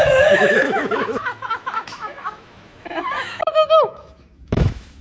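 A person laughing in a high voice in quick bursts, then a few more short high vocal sounds. A single dull thump comes near the end.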